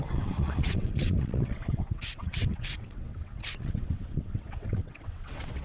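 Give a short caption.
Wind buffeting the microphone in a steady low rumble.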